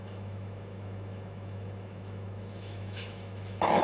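Raspberries being dropped by hand into a plastic blender beaker, with a few faint soft clicks over a steady low hum. Just before the end comes one loud, short knock: the glass bowl set down on the counter.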